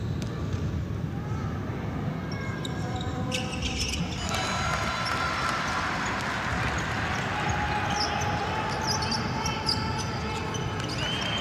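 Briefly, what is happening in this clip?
A basketball bouncing on a hardwood court during a game, with short knocks and players and coaches calling out over the low noise of the hall.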